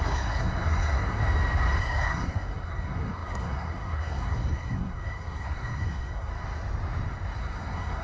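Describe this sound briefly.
Freight train rolling slowly with a low rumble and a steady high-pitched squeal from the wheels on curved track.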